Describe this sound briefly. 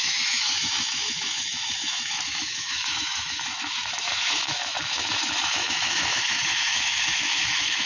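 Philips GC8755 steam iron hissing as steam jets from its soleplate.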